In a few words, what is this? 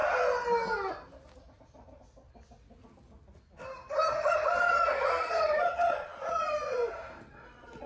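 rooster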